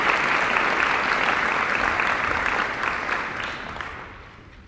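Audience applauding, the clapping thinning and dying away about four seconds in.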